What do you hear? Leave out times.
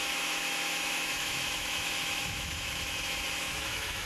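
Caterpillar 988H wheel loader's diesel engine running steadily as the boom lifts the bucket through a hydraulic cycle test, the engine note shifting slightly as the load changes.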